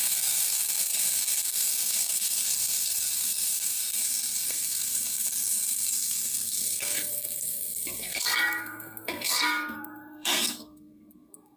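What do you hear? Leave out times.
Cooking oil heating in a wok over a gas flame and sizzling.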